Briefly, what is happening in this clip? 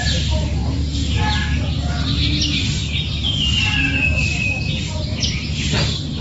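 Wild birds chirping and calling.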